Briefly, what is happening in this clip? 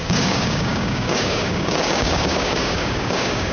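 Aerial fireworks shells bursting overhead.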